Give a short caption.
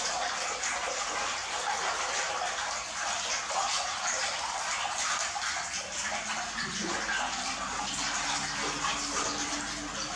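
Water splashing and sloshing steadily as a hand swishes back and forth through a large aluminium basin of water.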